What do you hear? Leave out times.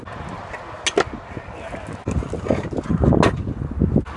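Stunt scooter wheels rolling over concrete paving slabs, with about four sharp clacks of the scooter hitting the ground.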